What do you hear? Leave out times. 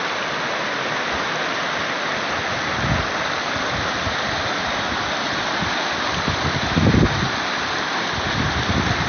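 Shallow mountain stream rippling over stones: a steady rush of running water, with a few brief low thumps on the microphone.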